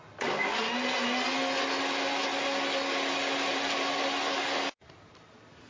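Electric countertop blender running, blending milk with broken Oreo biscuits and chocolate syrup into a frothy milkshake. The motor comes up to speed about half a second in, runs at a steady pitch for about four and a half seconds, and stops abruptly.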